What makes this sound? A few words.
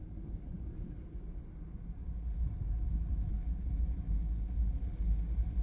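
wind noise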